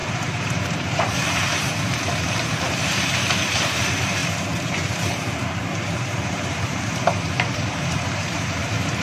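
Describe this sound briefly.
Sliced green beans and carrots stir-frying in a wok, stirred with a wooden spatula that knocks lightly on the pan a few times, over a steady low rumble.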